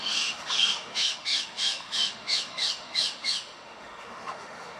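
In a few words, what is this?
parakeet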